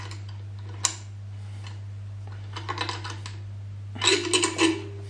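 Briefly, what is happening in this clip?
Metal clinks and scrapes of a spanner and steel parts being handled on a milling machine table, in four bunches of sharp knocks, over a steady low hum.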